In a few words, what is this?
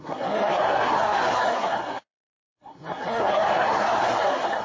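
laugh track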